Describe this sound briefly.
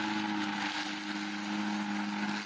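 Walk-behind bagging lawn mower running.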